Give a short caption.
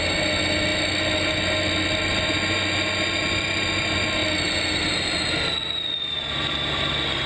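Motorcycle engine running under way, heard from a camera mounted low on the bike.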